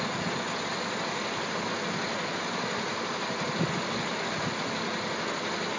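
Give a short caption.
An engine idling steadily, most likely the crane truck's diesel.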